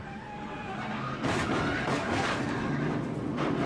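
NASCAR Cup stock car running at speed, heard through its in-car camera, then a sudden loud impact about one and a half seconds in as the car is hit in the left rear, followed by a loud noisy rush with repeated knocks.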